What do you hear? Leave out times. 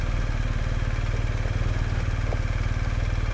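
A motorcycle engine running steadily under a constant low rumble.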